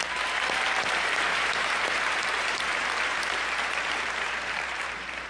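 Audience applauding: a steady patter of many hands clapping that begins at once and dies away over the last second.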